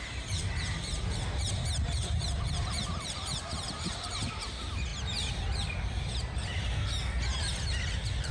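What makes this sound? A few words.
birds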